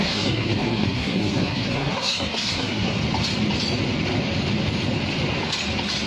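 Passenger coaches of an Indonesian KAI train rolling past close by: a steady rumble of steel wheels on the rails, with a few brief sharper noises over it.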